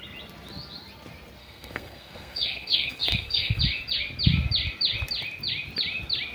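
A small bird calling in a quick, even series of about a dozen identical high notes, each sliding downward, about three a second, starting about two and a half seconds in; a couple of single notes come earlier. A few low thuds sound under the calls in the middle.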